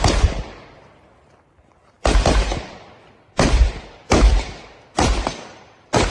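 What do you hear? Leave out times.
Rifle gunfire.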